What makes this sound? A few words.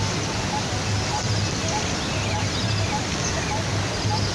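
rooster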